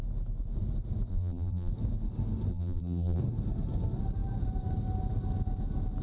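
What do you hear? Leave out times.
Harley-Davidson Road Glide Ultra's V-twin engine running under way, a steady low rumble that holds at the same level throughout.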